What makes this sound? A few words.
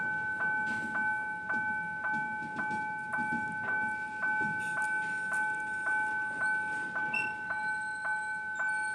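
level crossing bell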